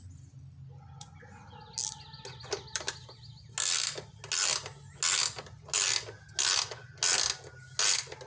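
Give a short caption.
Ratchet wrench turning in a bolt on the plastic engine cover of a riding mower: a few light clicks.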